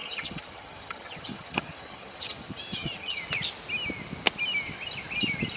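Birds chirping and singing faintly, short repeated chirps, with a few sharp clicks scattered through.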